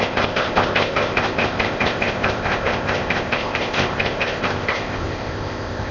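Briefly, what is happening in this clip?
Large mobile crane's diesel engine running under load.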